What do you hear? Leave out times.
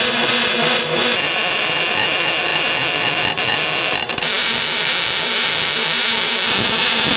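Wire-feed arc welding on the steel frame of a homemade tire power hammer: a steady crackle laid down in several runs with short changes between them, as the tack welds are welded out in full.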